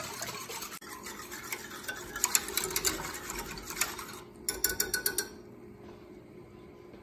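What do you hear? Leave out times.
A wire whisk stirring sugar and water in a stainless steel saucepan.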